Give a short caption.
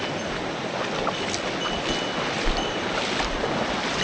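Rushing water of a mountain stream: a steady, even hiss, with a few faint clicks over it.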